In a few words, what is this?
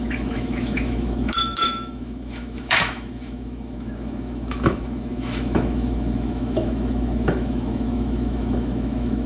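glassware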